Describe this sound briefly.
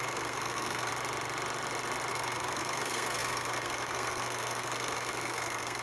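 Steady hiss, like static, with a faint low hum underneath.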